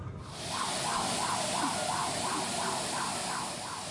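A siren rising and falling quickly, about three sweeps a second, over a loud steady hiss that starts suddenly about half a second in.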